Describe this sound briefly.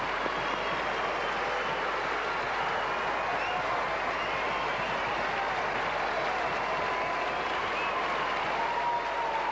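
A large theatre audience applauding steadily, with some voices cheering over the clapping.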